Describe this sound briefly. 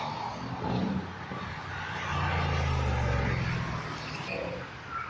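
Performance cars, among them a Mercedes-AMG C63 coupé, accelerating hard past one after another with loud engine revs. There are three loud passes.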